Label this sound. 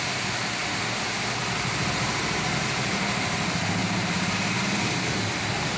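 background noise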